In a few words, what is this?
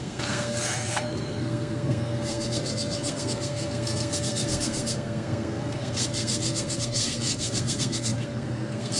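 grinder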